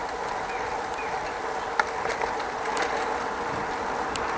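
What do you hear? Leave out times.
Steady riding noise of a bicycle on the road, with a faint hum and small rattling clicks.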